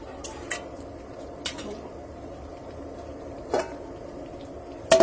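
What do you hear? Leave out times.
Metal spatula scraping and clinking against a black iron kadai while chicken curry is stirred, in scattered separate knocks.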